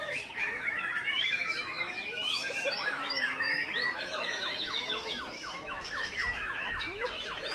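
White-rumped shamas (murai batu) singing loudly over one another: a dense, overlapping chorus of whistles, glides and harsh chattering notes, with a fast run of about eight repeated notes a second past the middle.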